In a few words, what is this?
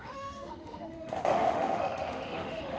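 ball on metal sheet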